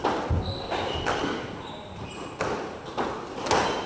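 A squash ball being struck and hitting the court walls: a string of sharp smacks, irregularly spaced, with short high squeaks of sneakers on the wooden floor between them.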